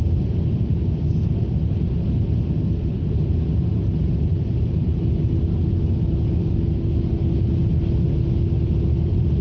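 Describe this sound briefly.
Steady low rumble of a car cruising at highway speed, tyre and road noise with engine drone, heard from inside the cabin.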